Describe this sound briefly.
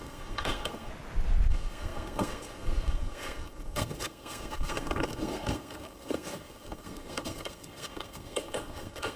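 Scattered sharp plastic clicks and knocks as pop rivets and clips are pried out of a car's plastic inner fender liner, with a few low thuds in between.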